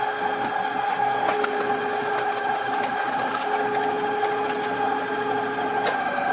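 Hydraulic log splitter's motor and pump running with a steady hum while the ram drives a log against the wedge. There are a few sharp clicks, and the hum steps up in pitch about six seconds in.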